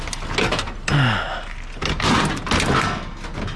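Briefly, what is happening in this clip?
Irregular knocks, clanks and thumps of a Mongoose bicycle's metal frame being handled and loaded onto a pile of scrap.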